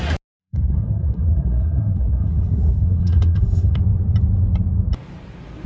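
A car driving: a steady low road rumble with a few faint scattered ticks, starting after a brief dropout near the start and cutting off about five seconds in.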